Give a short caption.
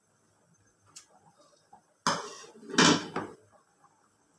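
A ladle stirring and scraping in a pan of thickening milk, knocking against the pan in a few short bursts.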